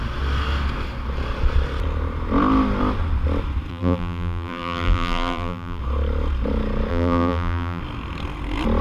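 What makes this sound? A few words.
dirt bike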